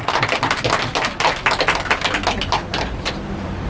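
A small group clapping, a dense patter of claps that thins out and stops about three seconds in.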